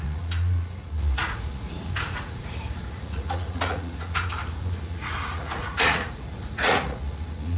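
Small clicks and clacks of a portable radio-cassette player being handled and operated, with three sharper clacks in the second half.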